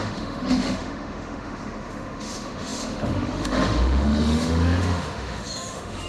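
Recycling garbage truck's diesel engine running, rising in pitch and getting louder for a couple of seconds about halfway through, with a few sharp knocks. Birds chirp near the end.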